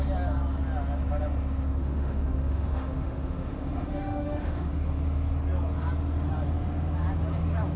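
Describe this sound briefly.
Steady low drone of a moving vehicle's engine and road noise heard from inside the cabin, with faint voices in the background.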